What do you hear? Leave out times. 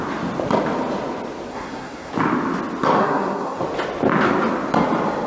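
A tennis rally: about six sharp knocks of racket strikes and ball bounces, unevenly spaced, each ringing out in the echo of an indoor tennis hall.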